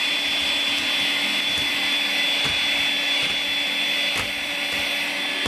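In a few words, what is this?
vacuum cleaner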